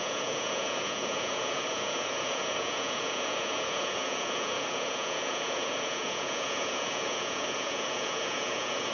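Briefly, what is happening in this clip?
Handheld butane gas torch burning steadily with a loud, even hiss, its flame played into a crucible to melt silver scrap.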